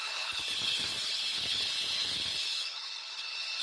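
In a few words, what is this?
angle grinder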